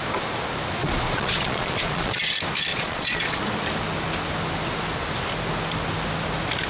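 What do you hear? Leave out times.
Sharp metallic clicks and rattles of hand tools being handled, scattered through.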